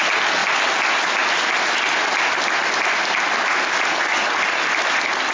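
Congregation applauding, many hands clapping in a steady, even patter.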